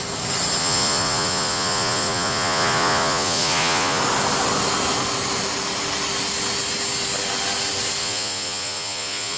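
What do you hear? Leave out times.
Align T-Rex 450 Pro electric RC helicopter in flight: the steady high whine of its electric motor and drive gears with the whir of the spinning main and tail rotors, swelling and fading a few times as it manoeuvres.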